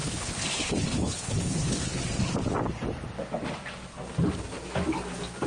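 Water poured from above splashing over a sailboat's steering wheel and pedestal and running onto the cockpit floor, a water test for leaks down the pedestal shaft. The splashing eases about halfway through, and a thump follows.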